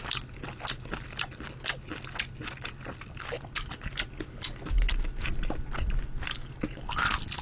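Close-miked chewing of crunchy kimchi: crisp crunches, about two a second.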